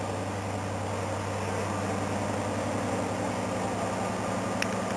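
Class 55 Deltic diesel locomotive's twin Napier Deltic two-stroke engines running with a steady low hum as it creeps slowly into the platform. A brief click near the end.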